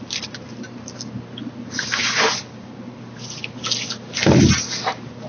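Bottle of craft glue squeezed to put a dot on a knot: soft squishy hisses, one about one and a half seconds in and a stronger one about four seconds in, with a few light handling clicks.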